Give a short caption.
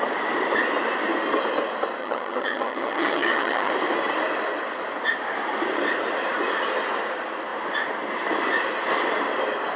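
Freight train of autorack cars rolling past at close range: a steady rumble of steel wheels on rail, with scattered light clicks and clatter from the wheels and cars.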